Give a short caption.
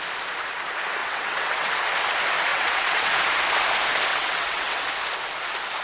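Sea surf washing on a rocky shore.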